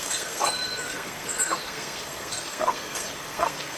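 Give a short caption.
A flock of chickens clucking while they feed, with many short ticks and a high ringing tone that comes and goes.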